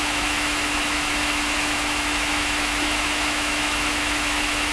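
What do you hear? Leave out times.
Steady electrical hum with a constant high-pitched whine over hiss, the background noise of the recording.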